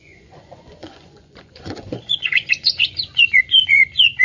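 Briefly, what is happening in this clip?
Greater green leafbird (cucak ijo) singing in four bouts of rapid, quickly repeated whistled notes.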